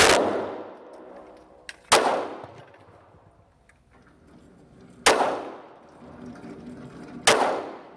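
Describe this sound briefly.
Smith & Wesson M&P 2.0 pistol firing in an indoor range, each shot ringing off the walls.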